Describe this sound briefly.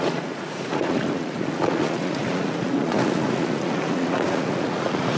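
Center console boats running at speed through choppy inlet water.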